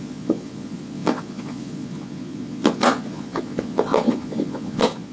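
Silicone bubbles on a solar-system pop-it fidget toy being pressed with the fingers: about six sharp pops at irregular intervals, the loudest about three and five seconds in.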